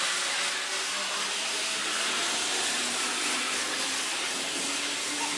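Keihan 2200 series electric train pulling out of the station and gathering speed alongside the platform: a steady rush of wheel and running noise, with a faint motor whine creeping slowly up in pitch.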